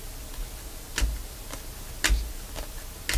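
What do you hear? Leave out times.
2016 Panini Select football cards being flicked off a stack one at a time.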